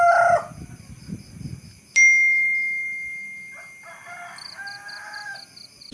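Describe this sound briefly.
A rooster crowing.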